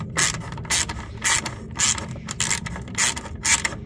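Hand ratchet clicking in short strokes, about two a second, as a socket backs out the bolt holding a transmission cooler to the plastic fan shroud.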